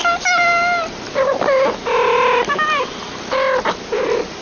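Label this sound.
cat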